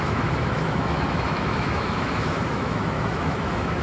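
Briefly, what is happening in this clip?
Road traffic on a wide city street: a steady low rumble of engines and tyres from buses and cars moving past.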